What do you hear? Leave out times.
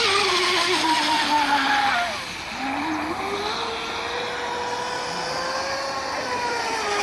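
Electric RC speedboat on a 6S battery running on the water: its motor whines steadily.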